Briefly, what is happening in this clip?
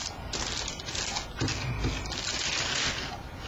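Tissue paper being crinkled, torn and pressed down by hand, a quick string of soft papery rustles, as it is worked into bark texture on a paper tole tree.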